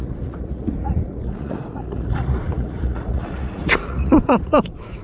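Wind noise on the microphone over low water noise around a kayak at sea. About four seconds in, a quick run of four short cries, each falling in pitch.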